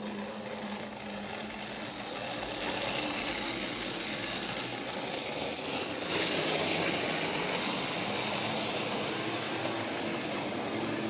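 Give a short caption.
Lima OO-gauge model Class 26 diesel locomotive running along model railway track.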